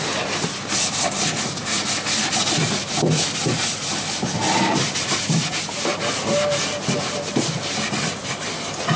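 A rag wiping and rubbing back and forth over charred, carved wooden panels, applying mineral spirits, with small clicks and a single sharp knock about three seconds in.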